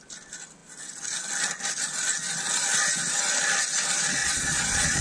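Hand ice auger drilling a hole in lake ice, its blades cutting and scraping through the ice. The noise starts faint and builds to a steady level over the first two seconds.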